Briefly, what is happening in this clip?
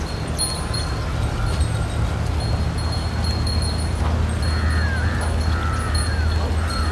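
A steady low rumble, the sound of a diesel locomotive still far off and approaching, under high repeated chirping.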